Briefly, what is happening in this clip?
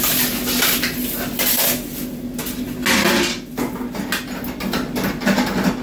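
Hands handling a chrome flush plate and its plastic fittings at the cistern frame: a run of small clicks, taps and rustles.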